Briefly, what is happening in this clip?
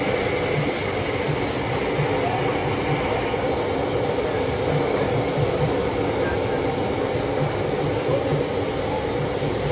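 Deep-frying: lentil fritters (daal bora) sizzling in a large karahi of hot oil over a gas burner, heard as a steady, dense rumbling hiss.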